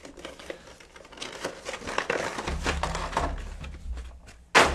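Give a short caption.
A toy package being opened by hand: scattered rustles and clicks of cardboard and plastic packaging.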